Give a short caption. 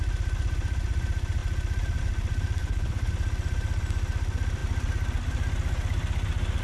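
Triumph Thruxton 900's air-cooled parallel-twin engine idling steadily.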